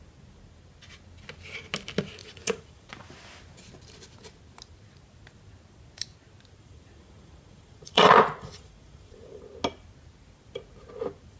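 Small steel lathe accessories handled and set down on a table and in cardboard boxes: scattered light metal clicks and clinks, with one much louder clack past the middle.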